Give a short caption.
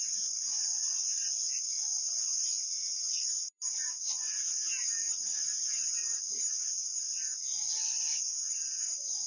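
Angle grinder with a flap disc grinding and polishing a steel sword blade: a steady high hiss, broken off sharply a few times.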